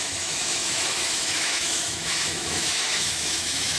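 Truckmount carpet-cleaning wand (Zipper) spraying solution at 500 psi and vacuuming it back up: a steady rushing hiss that swells three times in the middle and later part.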